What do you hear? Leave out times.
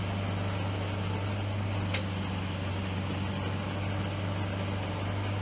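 New Holland skid steer's diesel engine running at a steady drone while it works its stump puller to lift a stump out of the ground.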